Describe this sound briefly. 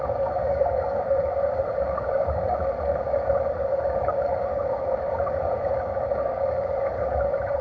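Steady rush of stream current heard underwater through a submerged camera, muffled and crackling.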